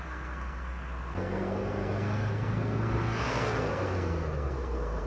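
A UAZ-31512 off-roader's carburetted petrol engine pulling the vehicle away at low speed, with its ignition timing just set with a strobe. The engine note rises a little over a second in, then sags slightly in pitch later on.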